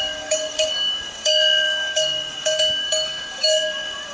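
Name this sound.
cowbell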